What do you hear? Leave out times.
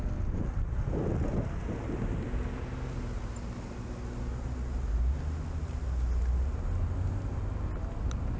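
Car driving: low road rumble and wind noise on the microphone.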